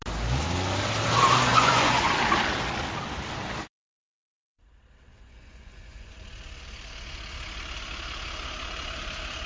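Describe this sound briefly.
Pickup truck engine revving and driving, with tyre and road noise.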